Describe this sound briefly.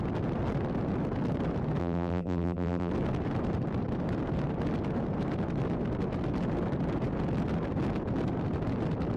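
Steady, loud wind blasting the microphone aboard a motorboat running at about 40 mph, the boat's rush over the water mixed in beneath it.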